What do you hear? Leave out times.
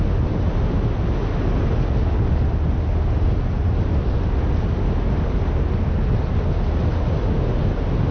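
Steady wind and road noise from a moving car, with wind rumbling on the microphone.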